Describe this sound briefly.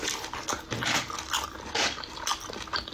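Close-up eating sounds: repeated wet sucking and slurping as shellfish meat is pulled from the shells, with chewing and small clicks of shell between them.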